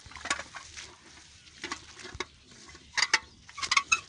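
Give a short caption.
Handling of a wet mesh fishing net on grass: irregular rustling and crackling.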